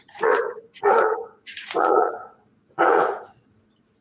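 A dog barking four times, about a second apart.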